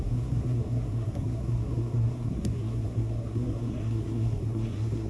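Cabin noise of a Boeing 767 taxiing, heard from inside the cabin: its jet engines and rolling airframe make a steady low rumble. A faint steady hum joins about three seconds in.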